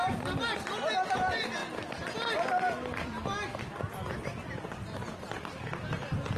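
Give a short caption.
Voices shouting and calling out at a children's footrace, with the running footsteps of the runners.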